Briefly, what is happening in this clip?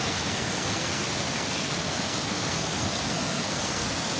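Brown floodwater rushing through a swollen mountain river: a loud, steady, unbroken rush of turbulent water.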